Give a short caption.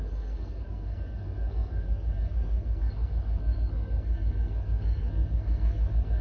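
Two EMD SD70M-2 diesel-electric locomotives, each with a two-stroke V16 engine, approach and pass close at the head of a freight train. Their low engine throb grows steadily louder.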